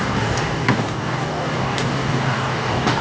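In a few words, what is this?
stall ambience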